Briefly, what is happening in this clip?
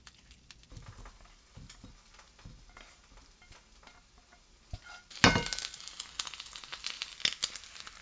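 Kitchen cooking sounds: utensils clinking and knocking against pans and dishes, with a few short spells of hissing noise between them.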